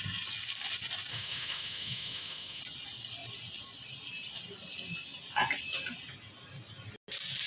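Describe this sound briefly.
Breadcrumb-coated vegetable potato cutlets sizzling as they shallow-fry in hot oil in a pan.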